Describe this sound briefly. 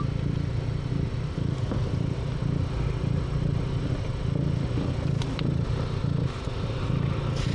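Domestic cat purring steadily, a low pulsing rumble.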